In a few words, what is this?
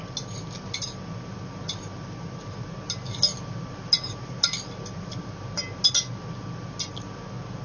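cutlery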